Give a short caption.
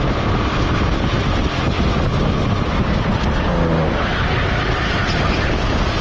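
Onboard kart at racing speed: a steady rush of wind and road rumble on the kart-mounted camera, with the kart engine's faint whine rising and falling as it accelerates out of corners and lifts for braking.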